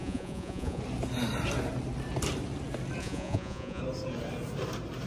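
Big-box store ambience: a steady low hum with faint, indistinct background voices and a few small clicks and clatters.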